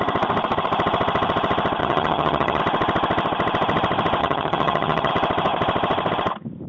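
Airsoft rifle firing one long full-auto burst, a rapid, even stream of shots close to the microphone lasting about six seconds and cutting off sharply near the end, followed by a single click.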